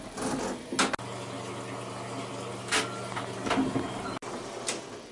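A steady low electric hum inside a stopped train's toilet compartment, with a few clicks and knocks. The hum starts about half a second in and stops abruptly about a second before the end.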